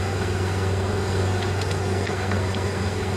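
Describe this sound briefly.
Twin outboard motors on a catamaran towboat running steadily while pulling a yacht under tow, giving a low, even drone.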